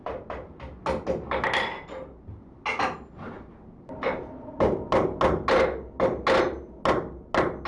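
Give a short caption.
Hand hammer striking white-hot steel on an anvil to forge-weld a bent-over, fluxed bar, each blow with a ringing note.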